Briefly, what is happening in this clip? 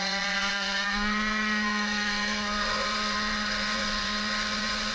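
Tuned Yamaha Aerox two-stroke scooter engine. It gives a few short throttle blips.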